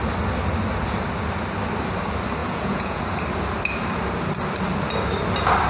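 A metal fork clinking lightly against a plate a few times, most of them in a quick cluster past the middle, as instant fried noodles are eaten, over a steady hiss of rain.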